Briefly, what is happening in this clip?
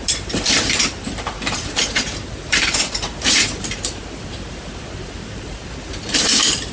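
Paint being mixed on a palette: scattered short scrapes and clicks of a brush working on the palette.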